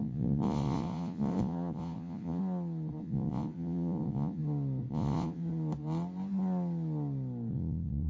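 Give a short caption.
Toyota Vios 1.5-litre VVT-i four-cylinder engine running through an aftermarket dual-muffler racing exhaust.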